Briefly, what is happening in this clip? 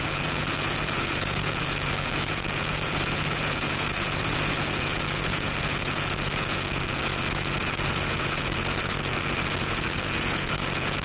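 Race boat's Chevrolet engine running loud and steady under way, its note not changing. The boat is being held below full speed because of an oil pressure problem.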